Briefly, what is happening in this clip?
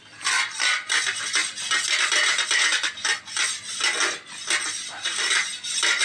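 A steel spoon striking and scraping a stainless-steel plate.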